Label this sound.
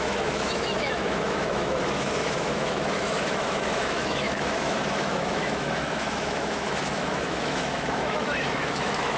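horn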